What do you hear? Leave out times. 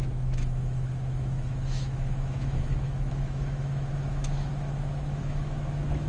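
Car engine and road noise while driving.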